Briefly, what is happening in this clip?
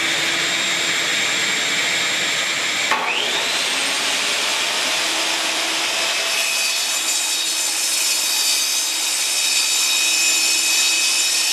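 A table saw and a vacuum cleaner running together.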